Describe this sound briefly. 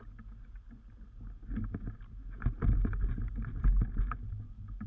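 Small choppy waves slapping and splashing against a kayak hull, with wind rumbling on the microphone and scattered knocks.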